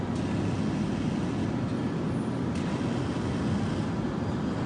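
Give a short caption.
Loud, steady deep rumble of heavy forge shop machinery, with a faint steady high tone running through it.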